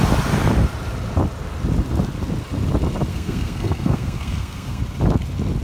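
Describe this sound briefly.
Wind buffeting the microphone of a moving vehicle over a low road rumble, in irregular gusts.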